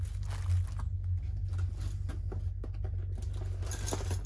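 Light rustling and small clicks of a packaged bar of soap being handled and set down on a table, over a steady low rumble from road work machinery.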